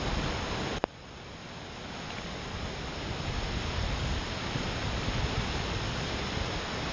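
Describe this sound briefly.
Steady rushing noise of a river in typhoon flood, turbulent brown floodwater mixed with heavy rain.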